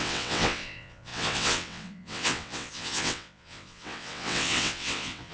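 Clear plastic packaging crinkling and rustling in irregular bursts as a straw handbag is pulled out of its bag.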